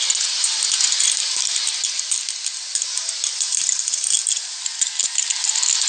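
Wire cutters snipping thin plastic gussets out of a plastic case: a quick, irregular run of small sharp clicks and snaps, with handling noise of the case and cutters between them.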